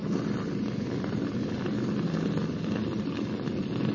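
Whipped cream dispenser spraying cream from its nozzle: a steady hiss that starts just after the beginning.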